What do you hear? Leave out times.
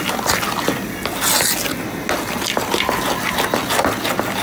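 Metal spoon stirring thick apam batter in a ceramic bowl.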